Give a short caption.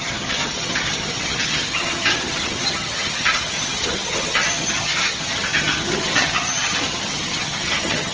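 Rotary egg-cracking and separating machine running: a steady hissing whir, with frequent irregular metallic clicks and clacks from its cracker heads and yolk cups.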